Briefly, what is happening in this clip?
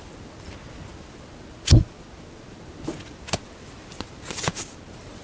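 Playing cards being drawn one at a time from a deck: short, sharp snaps and brief sliding flicks of card stock.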